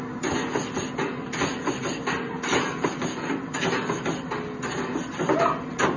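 Bristle grill brush scrubbing back and forth across the hot grate of a Traeger pellet grill, about one stroke a second, over a steady low hum. The grate has been heated to about 350 degrees to loosen stuck-on fish for cleaning.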